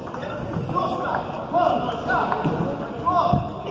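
Voices talking in a large echoing sports hall, with a few knocks of a table tennis ball bouncing between points.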